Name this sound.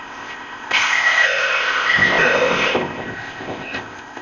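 train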